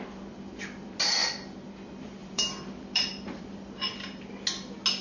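Kitchen utensils and cookware clinking and knocking as food is handled and plated: a longer clatter about a second in, then about six sharp clinks with brief ringing. A steady low hum runs underneath.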